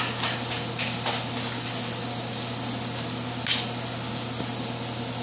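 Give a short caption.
Steady low hum and hiss of room tone.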